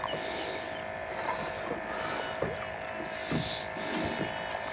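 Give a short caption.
A steady electric hum of several tones from a small motor on the fishing boat, with scattered faint splashes and knocks as a channel catfish is brought to the landing net.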